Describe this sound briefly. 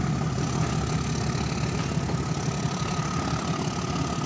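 Passenger coaches rolling past behind an ALCO diesel locomotive.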